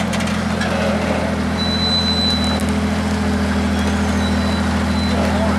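Modified Jeep Wrangler YJ rock crawler's engine running steadily at low revs, with no revving.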